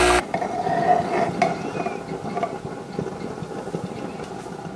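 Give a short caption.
Sounds of making a cappuccino: a ceramic mug set down on a stone counter with a few clinks, a hiss.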